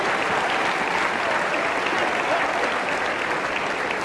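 Theatre audience applauding and laughing after a joke.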